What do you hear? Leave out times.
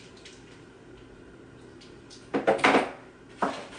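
Small hard objects being handled and set down: a few light clicks.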